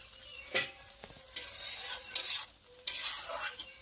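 Steel spoon stirring and scraping small fish in masala around an iron kadhai while the curry sizzles, with one sharp clink of metal on metal about a second in and a few short scraping strokes after it.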